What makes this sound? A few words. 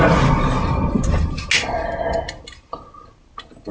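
blower fan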